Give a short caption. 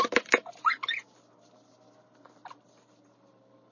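Handling noise close to the microphone: hands rustling through long braided hair and fiddling with small items.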